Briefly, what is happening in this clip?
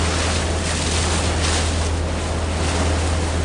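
Steady low drone of a boat's engine under way, with wind buffeting the microphone and water rushing along the hull.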